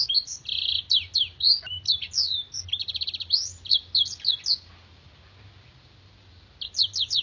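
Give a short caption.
Caged black-throated canary (blackthroat) singing.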